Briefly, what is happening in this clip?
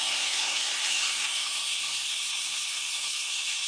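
High-speed drying mixer running: the electric motor's steady hum and whine with a constant hiss of material whirling in the drum.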